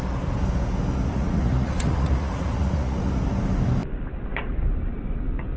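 Steady low rumble of a car's engine and road noise heard from inside the cabin. There is a sharp click about one and a half seconds in, and two short, higher sounds near the end.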